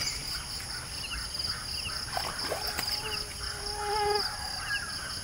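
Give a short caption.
Steady chorus of insects trilling in a fast, high pulsing drone.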